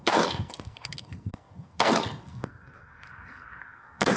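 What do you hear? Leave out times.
.22 Magnum rounds fired from a single-action rimfire revolver at a cinder block.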